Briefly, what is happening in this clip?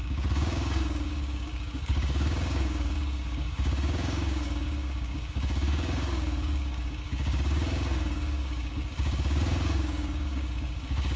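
BSA Gold Star DB32's 350 cc single-cylinder pushrod engine running after years laid up.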